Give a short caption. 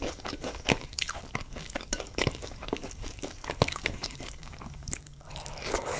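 A person chewing and crunching food close to the microphone: many crisp crunches, with a few louder bites.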